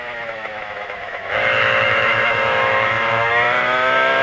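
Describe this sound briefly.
Twin McCulloch 87 cc two-stroke kart engines running at racing speed, repeatedly revving up and dropping off as the throttle is lifted for corners.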